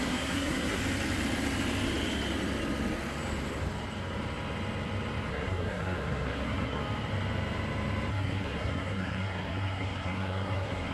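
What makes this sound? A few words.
tractor engine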